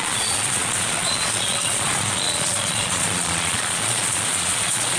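Outdoor ambience of scattered soft ticks over a steady high hiss, with a few faint short chirps.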